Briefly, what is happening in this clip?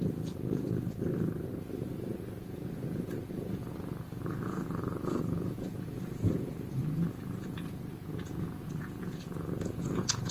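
Oriental cats purring, a faint, steady, finely pulsing low rumble.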